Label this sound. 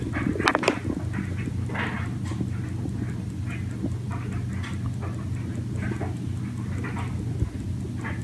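knock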